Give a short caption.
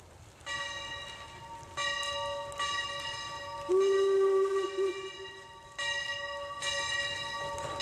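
The bell of replica American-type 4-4-0 steam locomotive Pennsylvania Railroad #331 rings over and over as the engine approaches, each stroke ringing on.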